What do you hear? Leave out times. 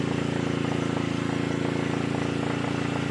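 A boat-mounted engine running steadily at idle: a constant drone that holds one pitch.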